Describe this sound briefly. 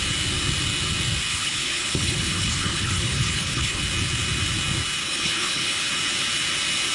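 Jet dragster's turbine whining.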